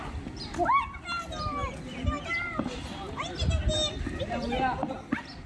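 Several young players and onlookers shouting and calling over one another during a kho-kho game: short calls rising and falling in pitch.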